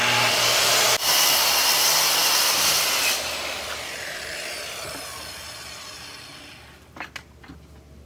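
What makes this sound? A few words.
circular saw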